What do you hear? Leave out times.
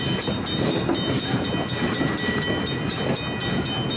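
Passenger train running on rails: a steady rolling rumble with fine rapid clicking.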